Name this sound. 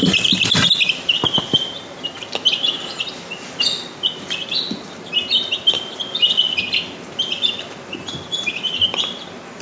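chick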